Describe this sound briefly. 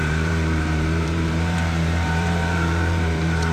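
Arctic Cat Wildcat Trail 700 side-by-side's engine running steadily while driving.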